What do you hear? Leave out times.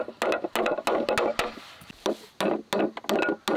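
Hammer driving nails through wooden cleats into a plank panel.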